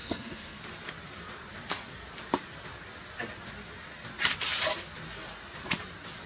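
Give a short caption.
A steady high-pitched insect drone that wavers slightly.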